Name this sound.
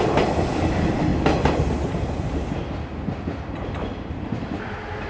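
electric train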